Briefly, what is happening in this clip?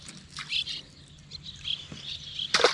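Irregular knocks and heavy thumps of a fishing boat's deck and gear as a small white bass is reeled in, swung aboard and handled.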